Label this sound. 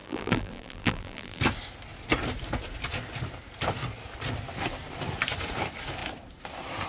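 knocking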